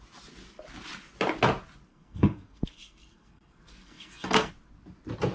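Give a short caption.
Small clicks, knocks and rattles of lures and hooks being handled in a hard plastic clamshell lure case, with a few short scraping rustles.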